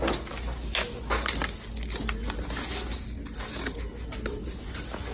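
Slippers and plastic hangers being handled on a store display rack: scattered light clicks and rustles over a low steady hum.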